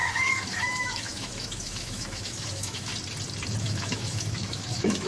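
Pork pieces frying in hot oil under a glass pan lid: a steady sizzle with scattered crackles and pops of spattering fat, a few sharper pops near the end. The spattering is why the pan has to be kept covered.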